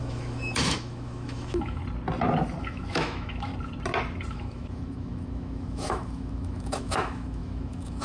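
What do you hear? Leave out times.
Food preparation: scattered knocks and clinks of a kitchen knife on a wooden cutting board and a metal fork working in a tin can and against a ceramic bowl, over a steady low hum.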